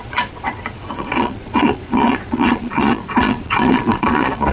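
Steel threaded rod of a crankshaft installer tool being spun by hand into the tool's nut, the threads scraping in a run of short strokes, about two or three a second.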